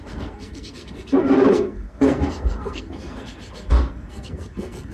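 Nupastel hard pastel stick scratching on pastel paper in a run of short strokes, with a brief knock about four seconds in.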